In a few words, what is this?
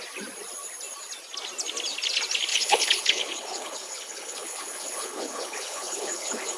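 birds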